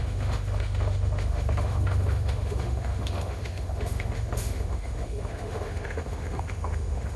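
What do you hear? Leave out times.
A pot of sweet corn boiling over an open wood fire, bubbling steadily with many small crackles and pops.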